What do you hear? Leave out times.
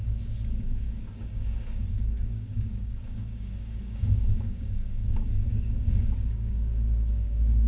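Hitachi ZX280 excavator's diesel engine and hydraulics working under load, heard from inside the cab.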